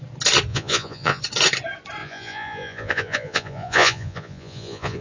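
Sharp clicks and taps of a metal screwdriver tip working at a laptop's WiFi card and plastic chassis to free the card. A brief pitched call sounds in the background, a little over one and a half seconds in, lasting under a second.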